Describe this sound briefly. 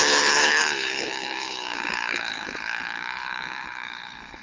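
110cc pit bike's single-cylinder four-stroke engine revving up and down as it is ridden.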